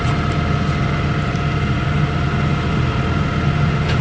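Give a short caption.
Heavy farm machinery at work chopping sorghum: the MAN V8 diesel of a Claas Jaguar 970 forage harvester runs steadily, alongside a tractor pulling a forage trailer.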